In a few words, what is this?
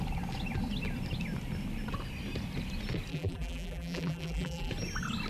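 bird calls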